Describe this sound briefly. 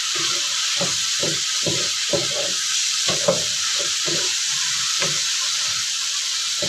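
Diced tempeh, eggplant and anchovies sizzling in a wok with a little water added, while a wooden spatula stirs them with frequent irregular knocks and scrapes against the pan.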